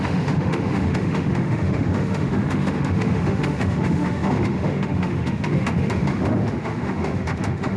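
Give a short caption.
Schwarzkopf Jet Star roller coaster car climbing the lift: a steady low mechanical drone with a fast, continuous clatter of clicks from the track and lift.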